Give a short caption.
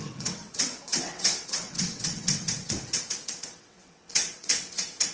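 Grooming scissors snipping a Yorkshire Terrier's hair.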